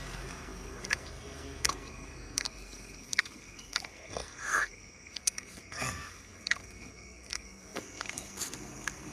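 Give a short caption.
Noisy eating by hand: wet lip smacks and chewing as rice is shovelled into the mouth and chewed, in irregular clicks and smacks. A steady faint high whine runs underneath.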